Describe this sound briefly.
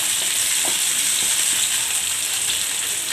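Chopped onions sizzling in hot oil in a kadai with whole spices, stirred with a spatula that scrapes and clacks against the pan several times.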